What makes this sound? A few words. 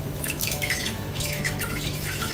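pouring liquid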